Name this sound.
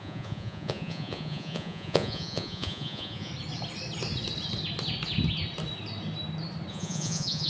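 bird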